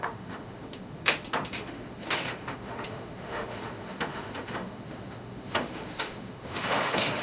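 Scattered clicks, knocks and rustling of a plug, power supply and cables being handled overhead, busiest in the last two seconds or so.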